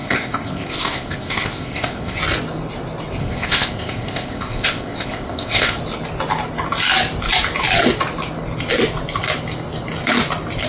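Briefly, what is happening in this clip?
A dog crunching and chewing a chicken-foot treat.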